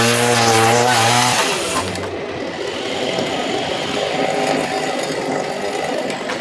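Chainsaw cutting sections off the top of a maple trunk. It starts abruptly at full revs with a strong, wavering engine note, then about one and a half seconds in drops to a quieter, rougher sound as it works through the wood.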